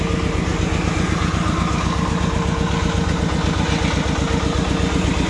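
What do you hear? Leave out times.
Single-cylinder diesel engine of a two-wheel 'công nông' tractor chugging steadily, a fast even run of firing strokes, as it pulls its loaded cart through deep mud.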